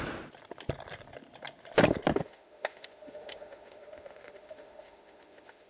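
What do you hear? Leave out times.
Wind buffeting an action camera's microphone.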